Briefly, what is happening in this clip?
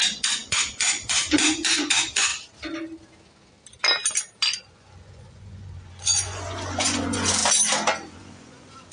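Steel hand tools striking and clinking against metal engine parts.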